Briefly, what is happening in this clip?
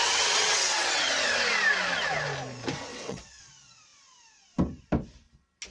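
Sliding mitre saw starting up and running steadily as its blade crosscuts a 4x3 softwood timber.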